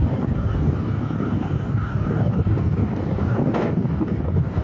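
Wind buffeting the microphone on a moving motorcycle, over the steady rumble of its engine and the road. There is a short burst of hiss about four seconds in.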